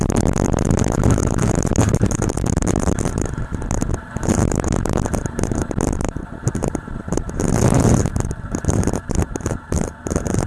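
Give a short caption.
Motorcycle riding along the road, its engine and the wind over the camera microphone making a loud, steady rush.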